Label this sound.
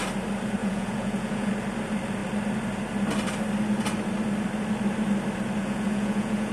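backhoe loader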